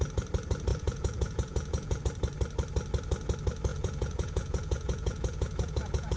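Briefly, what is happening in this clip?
Lister D single-cylinder petrol stationary engine running steadily at idle.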